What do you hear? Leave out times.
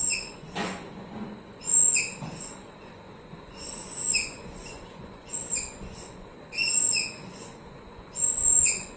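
Felt-tip marker squeaking on a whiteboard as lines are drawn.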